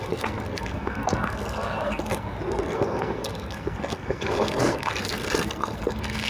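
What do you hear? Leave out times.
Wet chewing and mouth smacks as instant noodles are eaten by hand, with irregular light clicks from fingers picking at the plate.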